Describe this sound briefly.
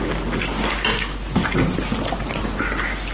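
A person chewing a mouthful of rice close to the microphone: wet mouth clicks and smacks at uneven intervals.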